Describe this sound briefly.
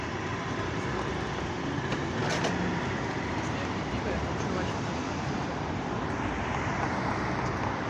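City street traffic noise: a steady background of vehicles, swelling several times as cars pass.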